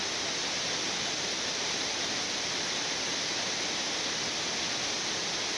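Steady rushing airflow and air-conditioning noise on a Boeing 787 flight deck in cruise. A low rumble drops away just after the start, leaving an even hiss.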